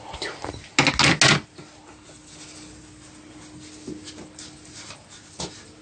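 A brief clatter of knocks a little over half a second in, then faint light taps and a small click near the end, from a plastic watercolour paint box and brush being handled on a table. A faint steady hum sits underneath.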